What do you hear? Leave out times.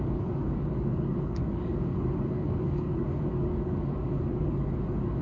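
Steady in-flight cabin noise of a Boeing 737-800 heard from a window seat beside the wing: the deep drone of its CFM56-7B turbofan engines and the rush of airflow past the fuselage, with a faint steady high whine.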